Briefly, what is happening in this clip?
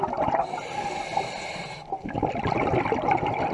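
Scuba breathing underwater, picked up through a submerged camera: a steady bubbling rush of regulator exhaust bubbles.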